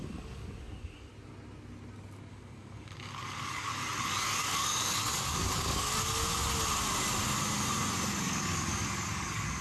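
Electric angle grinder with a cutting disc, run through a potentiometer speed controller: fairly quiet at first, then about three seconds in its whine rises in pitch and loudness as the controller knob is turned up, and it runs on at high speed, easing slightly near the end.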